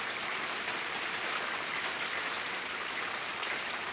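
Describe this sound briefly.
Steady rain falling on a wet wooden deck: an even hiss of many drops, with single drop taps standing out here and there.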